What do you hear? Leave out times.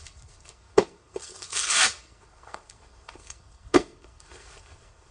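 Hook-and-loop (Velcro) waist straps of a bulletproof vest being adjusted.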